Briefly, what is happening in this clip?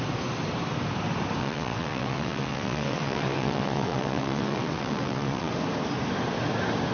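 Steady outdoor background noise with a low rumble, and a few faint ticks scattered through it.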